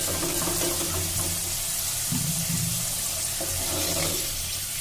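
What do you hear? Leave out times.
Potato pieces frying in hot oil in a metal kadai, a steady sizzle. A few sharp clicks and scrapes come from a metal spoon against the pan as the fried potatoes are stirred and lifted out.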